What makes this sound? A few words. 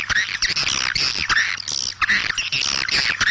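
swiftlet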